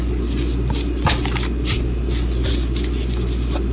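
Gloved hands spreading and pulling apart shredded kunafa pastry strands on a plastic cutting board: a soft, scratchy rustling with one sharper tap about a second in, over a steady low hum.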